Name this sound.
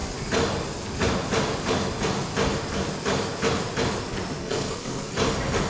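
treadmill footsteps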